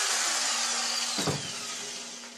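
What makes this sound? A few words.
angle grinder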